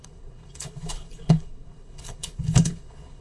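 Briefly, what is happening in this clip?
Trading cards and card holders handled by gloved hands on a table: soft handling noise with a few sharp taps.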